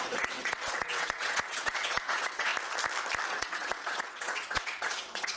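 Audience applauding, dense clapping from many hands throughout.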